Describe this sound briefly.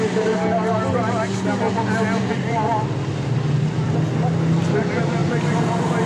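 Modstox stock cars racing on a dirt oval. Several engines run together, their note rising and falling as the cars accelerate and pass.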